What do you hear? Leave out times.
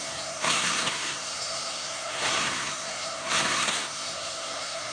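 Handheld cordless vacuum cleaner running steadily with a constant whine, its nozzle being drawn over a cat's fur.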